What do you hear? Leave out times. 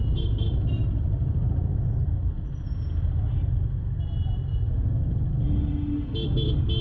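Honda X-Blade motorcycle's single-cylinder engine running at low speed in stop-and-go street traffic, with road and wind rumble.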